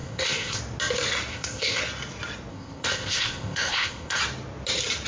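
Metal spoon scraping puto batter out of a stainless-steel Thermomix jug into a bowl: repeated short scrapes of metal on metal, about two to three a second, with a brief pause about halfway.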